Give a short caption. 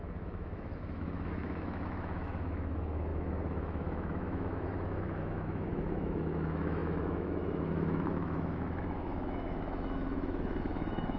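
A UH-60 Black Hawk helicopter flying with its rotor running and a steady turbine whine, growing louder as it comes closer.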